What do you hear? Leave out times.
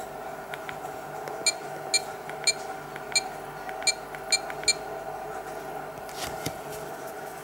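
Alcatel 2053D flip phone's keypad dial tones as digits are pressed one at a time.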